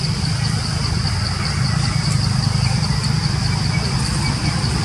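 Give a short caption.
Steady outdoor background noise: a low rumble, a continuous high-pitched whine, and faint short chirps now and then.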